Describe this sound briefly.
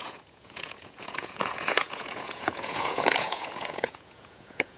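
Plastic snack packets and a clear plastic zip-lock bag crinkling as they are handled and packed into the bag.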